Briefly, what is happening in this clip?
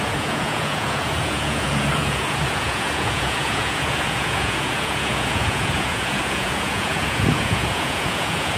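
Steady rush of river water pouring over a low concrete weir, with a few short low thumps.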